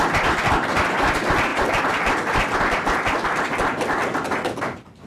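Audience clapping, fading away about five seconds in.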